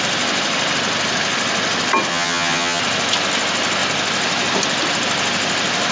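A few light metal clicks from brake pads being handled and seated in a disc brake caliper bracket, the sharpest, with a brief ring, about one and a half seconds in, over a steady background hum.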